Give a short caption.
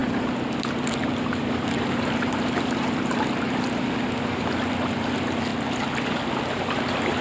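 Waves rolling in and washing over the rocks at the water's edge.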